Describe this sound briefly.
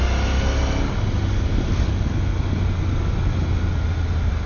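Honda NC 750's parallel-twin engine pulling up through the revs.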